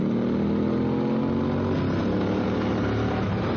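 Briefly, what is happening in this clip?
Royal Enfield 650 parallel-twin motorcycle engine running under way. Its pitch climbs and drops back again and again with throttle and gear changes.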